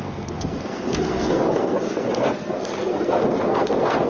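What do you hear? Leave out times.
Hail striking a vehicle.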